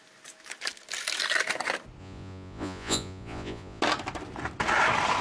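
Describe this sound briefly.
Scattered clicks, scrapes and plastic rattles of a screwdriver working the last fasteners out of a car's plastic undertray.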